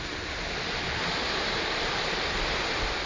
Shimen, New Taipei City - Waves
桃園縣 (Taoyuan County), 中華民國, June 2012